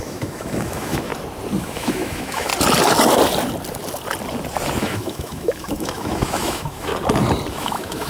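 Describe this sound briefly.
Water splashing and lapping against the side of a small boat.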